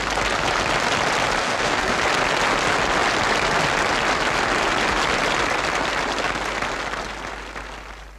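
Studio audience applauding, a dense steady clatter of many hands that starts sharply and dies away over the last two seconds.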